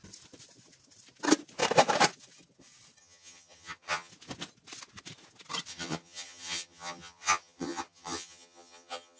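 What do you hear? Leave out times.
Kitchen cookware being handled and wiped: scattered knocks and clinks.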